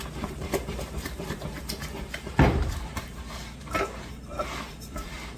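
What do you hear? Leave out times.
Wooden spoon beating a thick flour batter in a ceramic mixing bowl: soft, irregular scraping and knocking of the spoon against the bowl.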